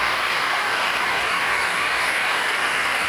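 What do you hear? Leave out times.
Rushing water of a fast mountain stream with a vehicle engine running steadily underneath.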